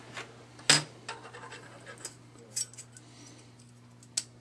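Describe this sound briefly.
Sparse small metallic clicks and taps as an AR-15 charging handle and its latch parts are handled with a roll pin punch.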